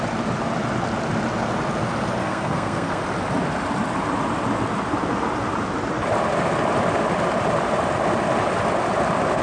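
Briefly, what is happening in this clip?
A forest creek running and splashing over rocks: a steady rush of water.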